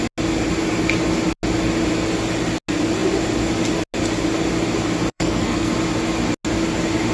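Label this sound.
room noise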